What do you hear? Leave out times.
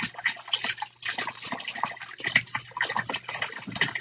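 Water from small fountain jets splashing into a plastic tub.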